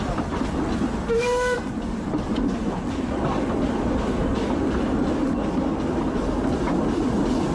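Narrow-gauge steam train running along the track, its wheels clicking over the rail joints over a steady rumble. About one and a half seconds in, the locomotive gives one short whistle blast of about half a second.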